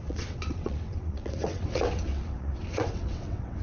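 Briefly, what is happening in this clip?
Cleaver cutting garlic sprouts on a wooden cutting board.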